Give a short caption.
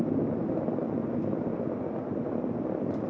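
Heavy rain falling, a steady, even rushing noise, with a few faint sharp ticks of drops now and then.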